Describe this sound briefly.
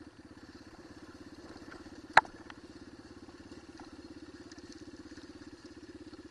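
Single-cylinder enduro motorcycle engine running steadily at low revs on a rocky trail.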